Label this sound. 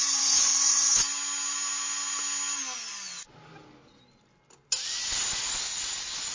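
power saw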